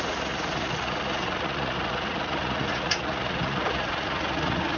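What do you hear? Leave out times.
International 574 tractor engine running steadily while driving a front-mounted snowblower that is throwing snow.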